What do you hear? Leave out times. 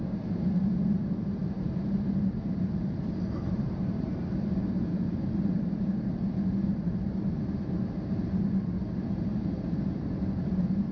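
Jet airliner cabin noise in flight: the steady drone of the engines and airflow heard from a window seat over the wing, an even rumble with a strong low hum and no changes.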